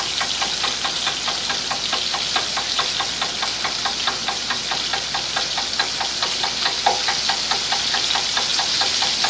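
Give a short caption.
Food frying in a pan: a faint steady sizzle with fine crackling.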